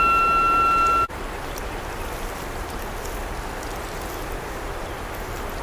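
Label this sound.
river water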